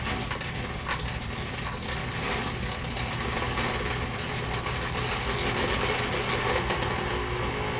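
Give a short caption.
Small electric motor running steadily with a buzzing whir.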